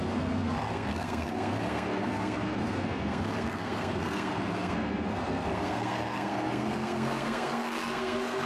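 Rat Attack monster truck's engine revving hard as the truck drives on the arena's dirt floor, settling into a steadier, even-pitched run over the last couple of seconds.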